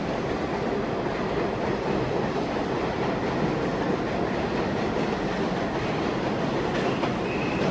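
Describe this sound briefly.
Vintage IRT subway train (the Train of Many Colors) running through a station at speed: a steady, loud noise of the cars and wheels on the track.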